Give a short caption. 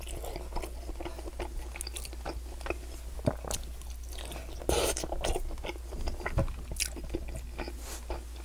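Close-miked mouth sounds of a person biting into and chewing saucy barbecue ribs, with many irregular small clicks throughout.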